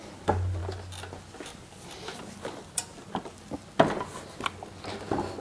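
Toro 22-inch walk-behind lawn mower being lifted by its handle and tipped onto its side on a workbench: scattered knocks and clunks of the mower's body and handle, the loudest about four seconds in. A brief low hum sounds about half a second in.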